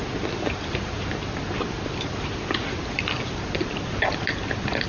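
A person chewing a mouthful of chip with creamy spinach dip close to the microphone: soft, scattered crunches and wet mouth clicks, a few sharper ones near the end.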